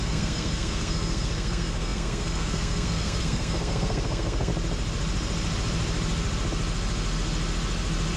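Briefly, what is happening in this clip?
Helicopter in flight, its rotor and turbine engine running steadily and loudly, with a thin high-pitched tone above the low hum.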